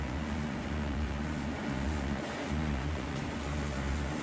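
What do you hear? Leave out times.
Strong wind buffeting the microphone over rushing water and blown spray aboard a pilot boat underway in storm winds, with a heavy low rumble that drops out briefly a few times.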